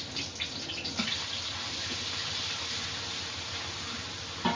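Food frying in hot oil in a wok over a wood fire: a steady, hissing sizzle that swells about a second in, with a few spatula clinks in the first second. A short loud sound comes near the end.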